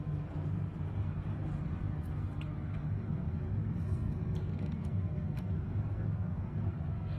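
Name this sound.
elevator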